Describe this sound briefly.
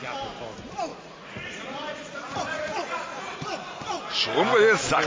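Boxing match in the ring: scattered thuds from gloves and footwork on the canvas mixed with talking voices.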